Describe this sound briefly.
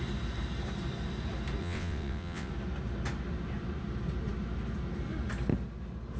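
Steady low rumble inside a diesel commuter rail coach standing at a station platform.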